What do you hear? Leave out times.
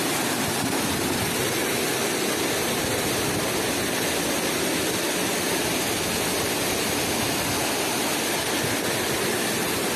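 Steady rushing of river water flowing.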